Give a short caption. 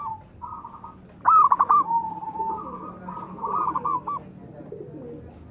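Zebra doves cooing: repeated phrases of quick, rolling coo notes, one after another with short gaps.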